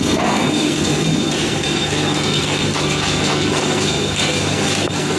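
Milking parlour machinery running: the steady hum of the milking machine's vacuum pump, with a single sharp click near the end.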